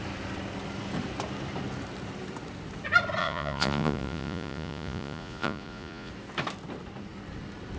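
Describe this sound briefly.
Ford pickup truck engine running as it tows a loaded utility trailer away, its hum fading, with scattered clunks and rattles from the trailer and its load of loose boards.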